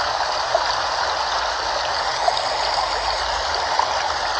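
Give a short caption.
Flowing water rushing steadily, a continuous even wash of a stream or small waterfall.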